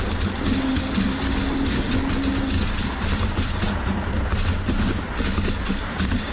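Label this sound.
concrete pump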